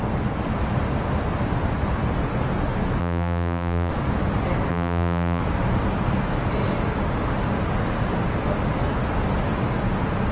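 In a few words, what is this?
traffic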